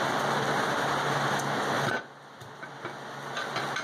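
Pry bar and screwdriver working a lawn mower tire bead off its steel rim: a steady hum, then one sharp metal clack about two seconds in, after which the hum drops away and only a few light tool clicks remain.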